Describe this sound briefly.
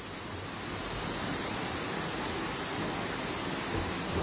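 Floodwater rushing through a street in a torrent, mixed with heavy rain: a steady, unbroken wash of water noise.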